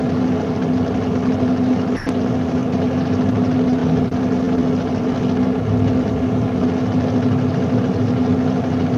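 Steady low machine-like hum, the background noise of an open microphone, with one faint click about one and a half seconds in.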